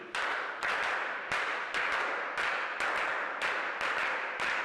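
A group of footballers clapping in unison, about two claps a second, quickening slightly, in an echoing locker room.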